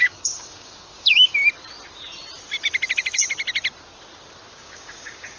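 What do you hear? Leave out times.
Small songbirds chirping: varied high chirps, short whistled glides and a brief rattling trill.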